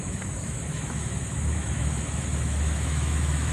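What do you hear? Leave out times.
Low engine rumble of road traffic.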